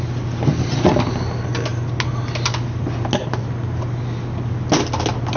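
Scattered small clicks and taps from handling a circuit board and tools on a tabletop, over a steady low hum.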